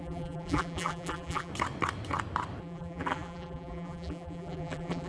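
Close-up chewing: a quick run of mouth clicks for about two seconds, starting about half a second in. After it comes a few single clicks of a plastic spoon in a plastic bowl, over a steady low background hum.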